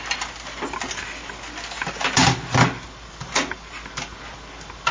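Plastic clicks and knocks from the Jenga Boom game's plastic timer base being handled and set down on a wooden desk, a few irregular knocks with the loudest about halfway through.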